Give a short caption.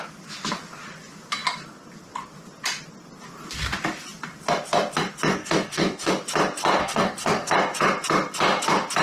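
Handling knocks and a couple of thumps.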